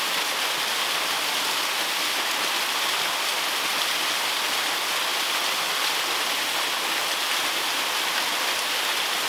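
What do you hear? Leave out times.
Small waterfall pouring into a shallow rocky pool: a steady, even rush of falling water.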